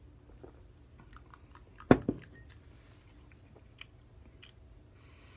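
A man sipping beer from a glass and swallowing: faint wet mouth sounds and small clicks, with a sharp knock a little over one and a half seconds in, followed closely by a smaller one.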